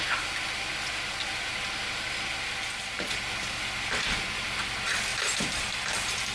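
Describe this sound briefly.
A car engine idling steadily, heard from inside the cabin with the driver's door open, with scattered clicks and clinks through it.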